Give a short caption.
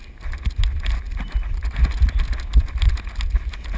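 Footfalls of someone running on grass, picked up as dull thumps and rumble by a head-mounted GoPro HD Hero 2 sealed in its waterproof housing.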